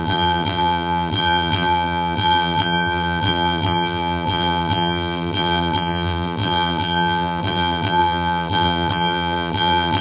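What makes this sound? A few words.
crossing bell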